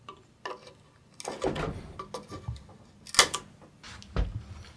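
Irregular light knocks and clicks of wooden sculptures being handled and touched with a brush, with a sharper knock about three and a half seconds in.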